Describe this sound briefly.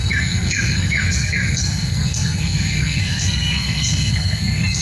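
Birds chirping in bouts of quick falling notes, over a steady, finely pulsing insect drone and a low rumble.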